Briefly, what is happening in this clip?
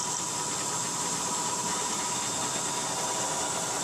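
CNC milling machine cutting aluminum with a small end mill under flood coolant. It gives a steady high-pitched cutting note over a strong hiss.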